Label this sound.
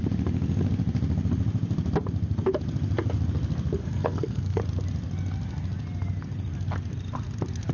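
engine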